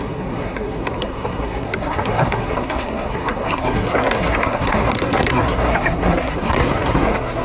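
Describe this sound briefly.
Cabin sound of an off-road SUV crawling over a rough, stony dirt track.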